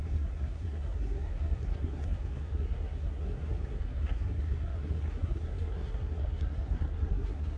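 Steady low rumble of a docked ferry's machinery, heard from the open upper deck, with wind noise over it.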